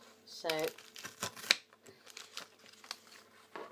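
Knife cutting through a crisp chocolate-coated wafer ball on a stone worktop: a run of sharp cracks and crunches, loudest about one and a half seconds in, then a few lighter clicks.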